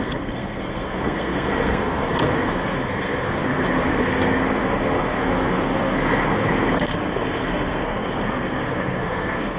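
Steady hiss of an air traffic control radio recording between transmissions, broken by two sharp clicks about four and a half seconds apart.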